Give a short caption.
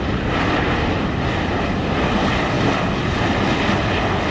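Boeing 737-800's CFM56-7B turbofan engines running loudly during the landing rollout, with steady whining tones over the noise.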